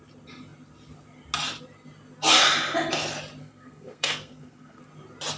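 Metal spoon scraping and knocking against an aluminium pan while stirring thick coconut milk, in several short strokes. The longest and loudest scrape comes about two and a half seconds in. A faint low hum runs underneath.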